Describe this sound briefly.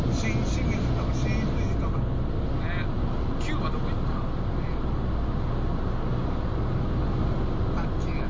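Steady cabin noise of a Fiat 500 1.2 with manual gearbox cruising at expressway speed: the low drone of its small four-cylinder engine mixed with tyre and road noise, heard from inside the car.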